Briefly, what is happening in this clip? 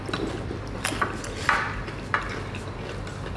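Spoons and forks clinking against ceramic plates now and then while people eat fried rice, about nine sharp clinks in all, over a steady low room hum.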